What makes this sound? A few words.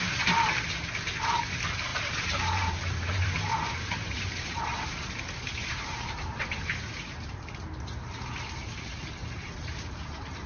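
water sloshing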